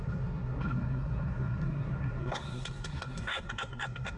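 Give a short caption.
Steady low hum of a Volkswagen Tiguan idling, heard from inside the cabin.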